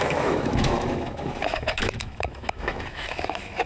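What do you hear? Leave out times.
Handling sounds of walking out of a house carrying a skateboard, picked up by a body-worn action camera.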